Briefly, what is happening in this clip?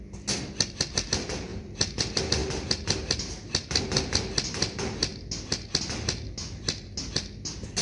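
Airsoft guns firing.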